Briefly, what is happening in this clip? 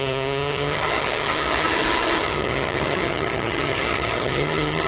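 Electric grinder's motor running as it grinds walnut pieces.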